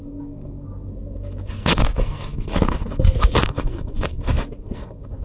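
Handling noise from a handheld phone being swung around: rubbing and sharp knocks on the microphone, loudest about two seconds in and again around three and a half seconds, over a faint steady hum.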